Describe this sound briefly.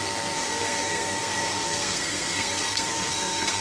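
Murky flush water gushing steadily from the bottom drain of a steel water-filter tank and splashing onto a tiled floor as the filter is drained, over a steady hum.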